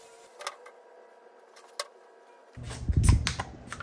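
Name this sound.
drink can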